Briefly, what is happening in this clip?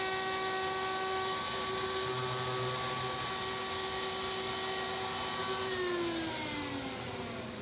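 Trim-router spindle on a homemade CNC machine running steadily as it cuts a tenon in an upright-clamped board, with a shop vacuum sucking up the chips at the bit.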